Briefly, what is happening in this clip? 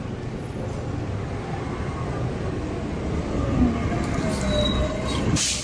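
Wind and road noise from riding a bike through city traffic.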